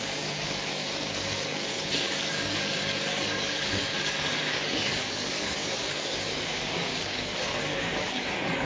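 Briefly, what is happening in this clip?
Eye-drop bottle washing, filling and capping line running: a steady, even machine noise with a thin high whine above it.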